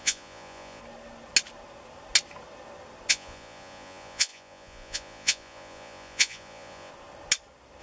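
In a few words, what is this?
flint and steel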